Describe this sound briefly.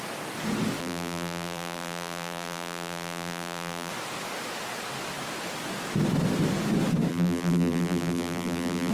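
Steady rain with rolls of thunder.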